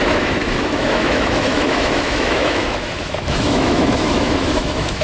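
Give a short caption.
Snowboard sliding and carving down hard-packed groomed snow: a continuous rough scraping of the board on the snow, with wind buffeting the microphone.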